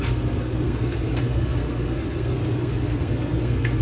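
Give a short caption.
A steady low machine hum, like a fan or motor running, with scattered light clicks and taps of cookware as tortellini goes into a metal stockpot and a spoon stirs it.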